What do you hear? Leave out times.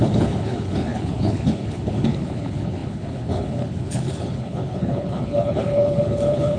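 Kolkata tram car rolling away along its street tracks.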